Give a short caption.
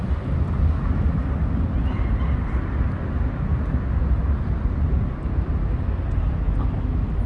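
Outdoor city street ambience: a steady low rumble of traffic with no single event standing out.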